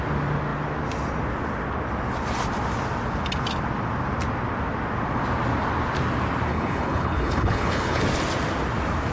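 City street traffic: a steady wash of passing car and tyre noise, with a couple of dull thumps near the end.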